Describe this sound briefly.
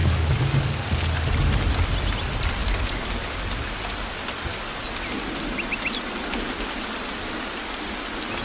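Heavy rain falling steadily with rolling thunder.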